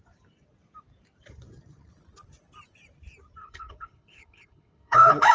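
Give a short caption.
Soft, scattered chicken clucks.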